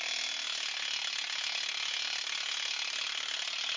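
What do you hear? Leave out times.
Porter-Cable 20V cordless impact wrench hammering on a lower strut-to-knuckle bolt. It is pretty loud.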